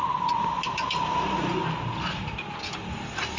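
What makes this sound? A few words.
machine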